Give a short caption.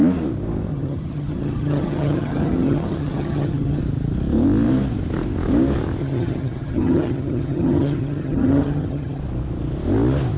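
Husqvarna FX 350 four-stroke dirt bike engine under race load, its pitch rising and falling as the throttle is worked.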